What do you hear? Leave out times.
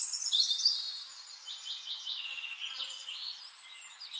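Songbirds singing.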